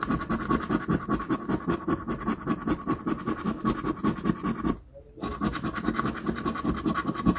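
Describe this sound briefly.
A pound coin scraping the latex coating off a paper scratchcard in rapid back-and-forth strokes.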